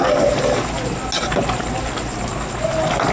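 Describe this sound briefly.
A metal ladle clinks sharply against a pan of simmering chicken stew a few times as it is stirred, with a faint bubbling underneath.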